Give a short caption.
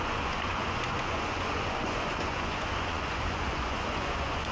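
Traffic on a rain-wet street.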